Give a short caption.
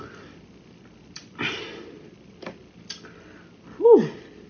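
Eating mouth sounds from a woman finishing nachos by hand: a few lip smacks and mouth clicks and a breath.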